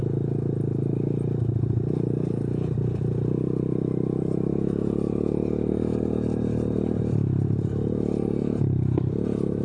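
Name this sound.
motorcycle engine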